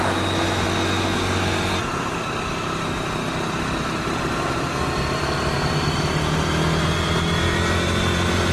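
Motorcycle engine running under way, a steady hum with a high whine over rushing noise. The sound drops a little and changes about two seconds in, and the engine's pitch climbs slowly in the second half.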